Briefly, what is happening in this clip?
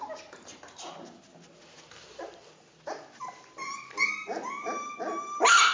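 Four-week-old Ca de Bou puppies giving short, high yaps and cries.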